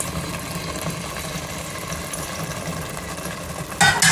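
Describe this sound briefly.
A utensil stirring thick stew in a stainless steel pot over a quiet, steady simmer, with a few short knocks and scrapes of the utensil against the pot.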